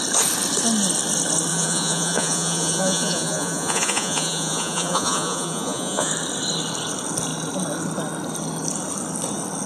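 Steady rush of a river, with a few sharp clinks of a metal spoon against the pan as chicken is served. The sound cuts off abruptly near the end.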